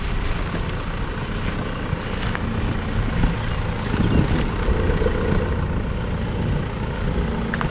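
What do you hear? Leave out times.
Bicycle rolling over a rough concrete and gravel road.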